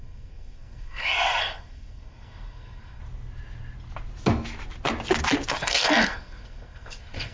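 Tape being ripped off a plastic-wrapped package stuck to the underside of a wooden desk: a run of sharp crackles and rips beginning about halfway through, the loudest and longest rip coming a second or so later, after a short soft rustle about half a second in.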